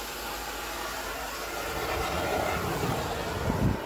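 Propane hissing from a griddle's curved pipe burners, with a deeper rumble building about halfway and a short low thump just before four seconds in as the burners light.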